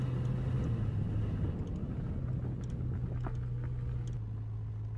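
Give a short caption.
SsangYong Rexton driving slowly on a gravel forest road: a steady low engine drone over tyre noise on gravel, with scattered light clicks.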